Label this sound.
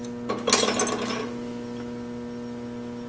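metal parts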